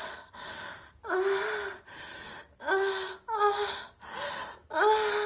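A woman gasping and moaning in a steady rhythm of heavy breaths. Five loud voiced gasps, each held for about half a second, alternate with quieter breathy exhales.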